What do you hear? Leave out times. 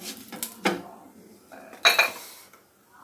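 Silicone pastry brush swiping oil across a ridged nonstick grill pan: a few separate scraping strokes against the pan.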